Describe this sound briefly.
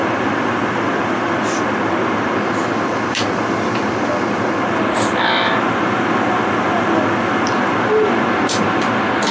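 Soleus Air 8000 BTU portable air conditioner running on fan only, a steady low hiss of moving air while the compressor has not yet started.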